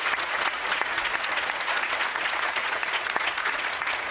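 Large audience applauding steadily, many hands clapping at once in a dense, even wash.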